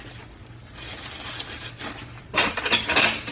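Objects being handled on a kitchen counter: a faint rustling from about half a second in, then a brief cluster of louder knocks and rustles about two and a half seconds in.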